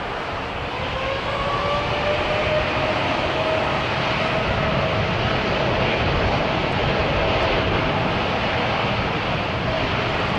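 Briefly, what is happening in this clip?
Jet airliner's engines running loud.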